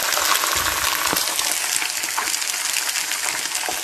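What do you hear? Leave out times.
A few scattered knocks and clicks.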